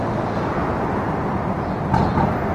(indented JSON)
{
  "title": "San Jacinto, Albuquerque, NM, USA - Street Sound at the Public Library",
  "date": "2016-10-07 09:30:00",
  "description": "Birds, street, cars, helicopter, and 4th Street Emergency Sirens from nearby Los Griegos Public Library during Friday morning rush hour 9:30 AM. Recorded Mono by Tascam.",
  "latitude": "35.13",
  "longitude": "-106.65",
  "altitude": "1516",
  "timezone": "America/Denver"
}